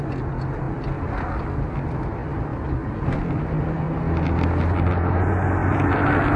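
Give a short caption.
Road and engine noise inside a moving car.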